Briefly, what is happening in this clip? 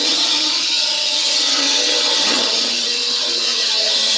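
Angle grinder cutting through the sheet-metal housing of an exhaust fan, its whine wavering up and down in pitch as the disc works through the cut.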